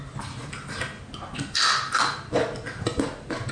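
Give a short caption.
Close-miked eating sounds: wet chewing and lip smacks of rice and fried tempe mendoan, with many small clicks.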